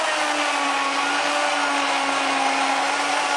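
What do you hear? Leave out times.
Motor of an electric plate pocket cutter running steadily as it is pushed through the foam core of a structural insulated panel, its pitch wavering slightly as the load changes.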